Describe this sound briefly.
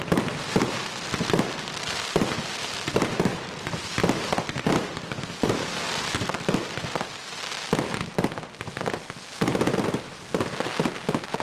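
Fireworks display: aerial shells bursting in quick succession, with crackling between the bangs.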